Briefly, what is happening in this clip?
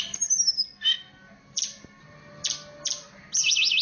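Hill blue flycatcher calling and singing: a varied string of sharp high chirps, whistles and short, fast trills, many notes sweeping down in pitch.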